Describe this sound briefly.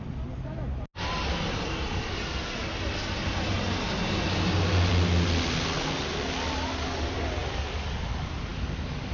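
Private jet passing low overhead on its landing approach: loud, continuous engine noise whose pitch sweeps as the aircraft goes over.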